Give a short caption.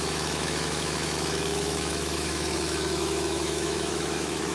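180 kVA John Deere diesel generator set running steadily at constant speed, a loud, even engine drone that holds the same pitch throughout.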